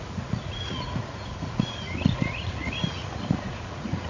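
Hoofbeats of a horse moving over a sand arena: dull, uneven thuds about two a second.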